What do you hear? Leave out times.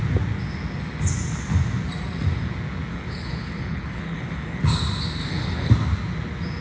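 Volleyballs being hit and bouncing on a court during serve-receive drills.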